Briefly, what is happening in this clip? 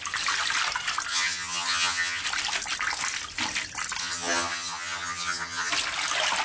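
Water sloshing and splashing in a basin as gloved hands rub and swish thin raw potato slices to wash them, in an irregular, fluctuating splashing.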